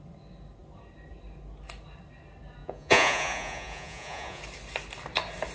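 A sudden loud sigh, breathed out hard, about halfway through, fading over a second, then soft rustles and taps of a sheet of paper being handled on a stone tabletop.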